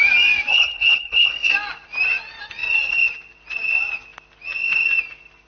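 High-pitched whistling at one steady pitch: a quick run of short notes, then three longer held notes, as appreciation after a performance.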